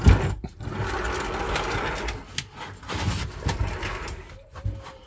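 A steel trolley jack rattling as it is pulled out on its wheels across block paving, with several dull knocks as the plastic diesel tank is shifted under the van.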